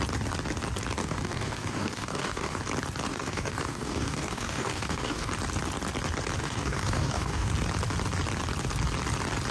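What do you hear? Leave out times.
Heavy rain falling steadily on wet pavement and puddles, a dense patter of drops.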